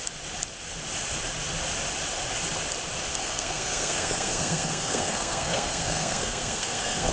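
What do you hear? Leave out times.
Wind blowing across the microphone and water rushing past the hulls of a trimaran sailing through choppy sea: a steady, hissing rush that swells and eases in gusts.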